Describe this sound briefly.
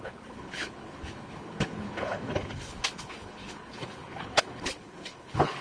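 A wooden board being slid and set down on a wooden workbench: scattered clicks and knocks with some scraping.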